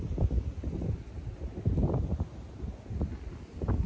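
Wind buffeting the microphone in irregular gusts, a low rumble that swells and drops.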